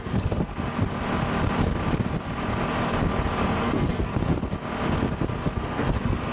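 Wind buffeting the microphone in an open cab, over the steady running of a 1969 Hahn fire truck's Detroit Diesel 6-71 two-stroke inline-six at highway speed.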